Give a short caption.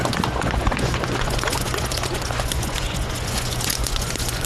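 Falling snow pattering on the tent canopy and microphone: a dense, steady crackle of tiny ticks over a low, steady rumble.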